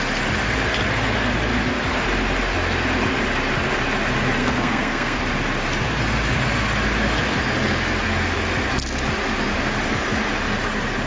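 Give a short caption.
Hornby 00-gauge model train running steadily around the track, two small electric tank locomotives hauling breakdown crane wagons: the even running noise of the motors and of the wheels on the rails.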